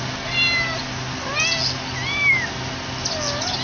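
Kitten mewing repeatedly: several short, high calls that rise and fall in pitch, the loudest about two and a half seconds in.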